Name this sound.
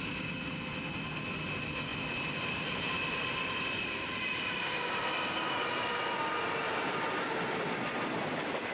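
freight train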